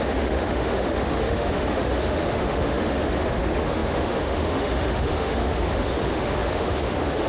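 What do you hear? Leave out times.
Steady rush of a shallow, stony river flowing over rocks, an even, unbroken hiss of running water.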